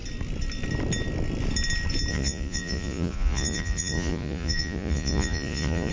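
Mountain bike descending a dirt trail at speed: heavy wind buffeting on the camera microphone and the rumble of tyres over rough dirt, with light metallic jingling in short bursts as the bike jolts.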